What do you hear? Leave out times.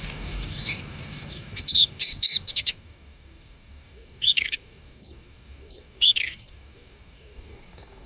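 Small songbirds chirping and twittering in quick high bursts, with pauses between them.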